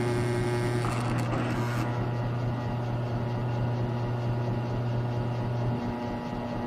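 Grizzly G1007 mill/drill running steadily with a strong hum, a step drill in its chuck being fed down to cut a hole in a metal muffler tube. The motor's pitch shifts slightly about five and a half seconds in, as the cutting load changes.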